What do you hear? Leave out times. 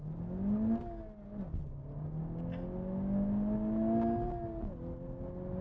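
Honda Civic Type R's 2.0-litre turbocharged four-cylinder engine accelerating flat out from a standstill, heard inside the cabin.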